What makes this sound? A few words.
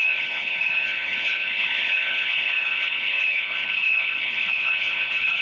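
model train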